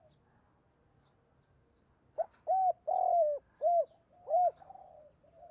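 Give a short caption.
Spotted dove cooing.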